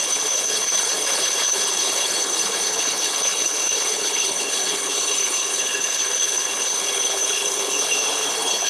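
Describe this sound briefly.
HAL Chetak (Alouette III) helicopter's turboshaft engine running with a loud, steady high whine and the main rotor turning.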